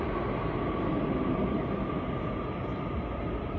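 Santiago Metro AS-14 train running through the tunnel beyond the station. It makes a steady running noise with a whine that rises slightly in pitch.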